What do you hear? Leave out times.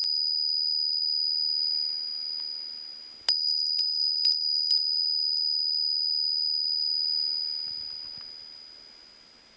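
A CatEye brass-domed bicycle bell rung by its striker.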